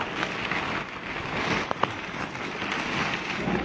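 Black plastic garbage bag rustling and crinkling as hands dig through it and pull an item out, with a couple of sharp clicks about two seconds in.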